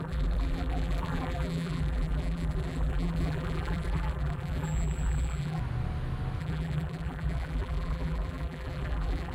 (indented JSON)
{
  "title": "Gonghe Rd., East Dist., Chiayi City - Walking in the traditional market",
  "date": "2017-04-18 09:47:00",
  "description": "Walking in the traditional market, Traffic sound, Many motorcycles",
  "latitude": "23.48",
  "longitude": "120.46",
  "altitude": "42",
  "timezone": "Asia/Taipei"
}